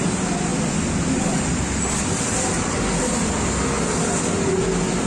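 A steady low rumbling background noise that stays even in level throughout, with no distinct knocks or clicks.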